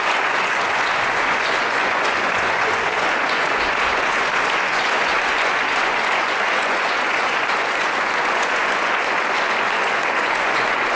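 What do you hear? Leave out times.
Audience applauding.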